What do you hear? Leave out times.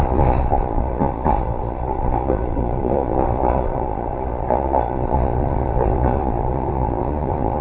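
Train running over jointed track.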